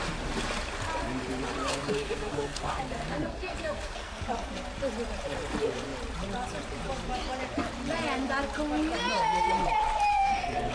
Lousã, Portugal, Piscina Municipal, Swimming pool ambient
swimming_pool. water, people talking, kids, people swimming, birds
21 June 2011, ~18:00